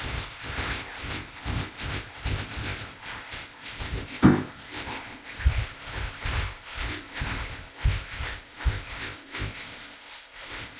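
Paint roller rolled over a wall in repeated back-and-forth strokes, a rhythmic rubbing, with one brief louder sound about four and a half seconds in.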